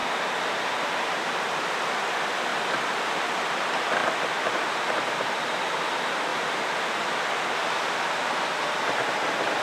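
Steady rush of running water, an even hiss-like noise with no breaks.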